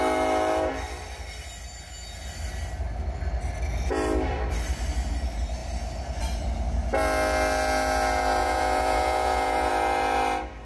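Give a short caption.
Air horn of Norfolk Southern diesel locomotive NS 1159 sounding the grade-crossing signal: long, long, short, long. Under it the locomotive's diesel engine rumbles, building as the train approaches.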